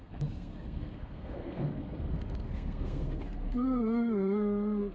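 Steady rumble of wind and water around a small fishing boat. About four seconds in, a person gives a drawn-out, wavering vocal sound lasting just over a second, its pitch sliding slightly lower before it stops.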